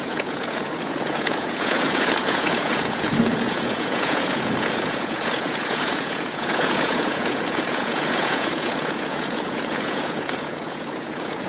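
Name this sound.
rain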